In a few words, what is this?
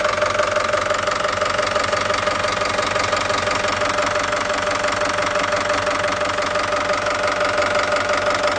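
diesel engine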